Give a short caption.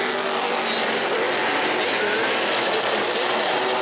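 Engines of several E-Mod race cars circling the short track, their pitch rising and falling as the cars come past and move away.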